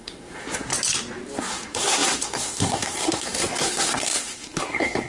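Plastic shrink-wrap being torn and crinkled off a sealed trading-card box, then the cardboard box being pried open by hand. A rapid, irregular run of crackling and tearing noises starts about a second in.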